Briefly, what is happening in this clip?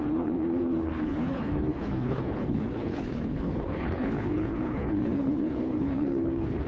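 Onboard sound of a Honda CRF450R's four-stroke single-cylinder engine at race pace on a motocross track. The revs climb and drop again and again as the rider accelerates, shifts and brakes through the turns and jumps.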